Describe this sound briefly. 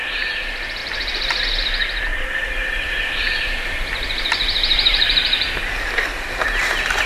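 Birds singing in the woods at dawn.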